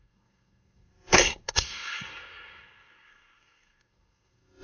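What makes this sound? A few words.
rifle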